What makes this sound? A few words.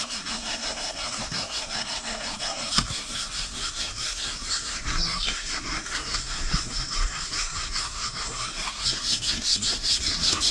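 scraping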